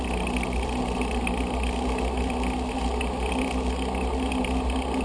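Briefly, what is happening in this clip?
Steady wind rumble on the microphone and tyre noise from a bicycle riding along a paved road, with a faint steady hum.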